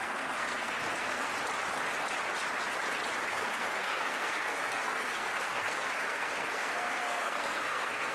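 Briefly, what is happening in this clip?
Audience applauding steadily after a live orchestral and vocal performance.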